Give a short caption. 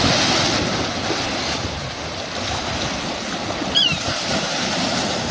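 Muddy Indus floodwater rushing and churning against an eroding earth bank.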